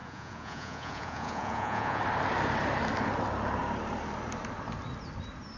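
A car passing by: its engine and tyre noise rises, peaks about two and a half seconds in, then fades away.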